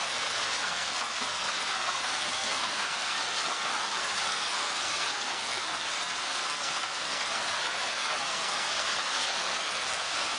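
Hailstorm: hailstones falling thickly onto a lawn and a plastic lattice path, a dense, steady hiss of many small impacts.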